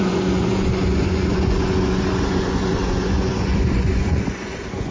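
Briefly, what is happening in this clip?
Diesel tractor engines running at road speed alongside passing vehicles, a Mahindra tractor's among them.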